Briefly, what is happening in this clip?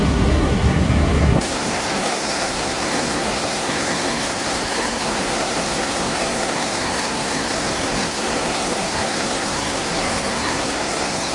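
Rushing floodwater: a steady roar of muddy water with a deep rumble.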